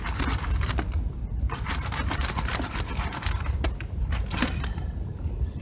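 Gravel rattling and scraping as it is rubbed and shaken by hand in an 8 mm sieve over a bucket, a dense run of small stony clicks that thins out near the end.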